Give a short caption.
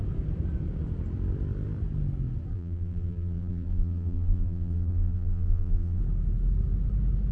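Road traffic.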